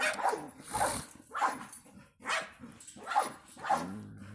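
A dog barking repeatedly, roughly a bark every half second to second, with a longer, lower, drawn-out bark near the end.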